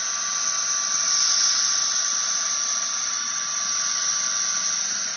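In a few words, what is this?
air pump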